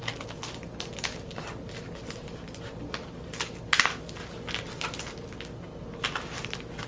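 Scissors cutting at a cardboard shipping box and its packing tape, with the cardboard crackling and crinkling as it is worked open. The sound is a run of irregular sharp snips and crackles, the loudest about three and a half seconds in.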